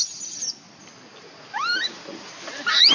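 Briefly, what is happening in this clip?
Infant macaque crying: several shrill calls that sweep sharply upward in pitch, with a quick run of short, sharp squeaks between them.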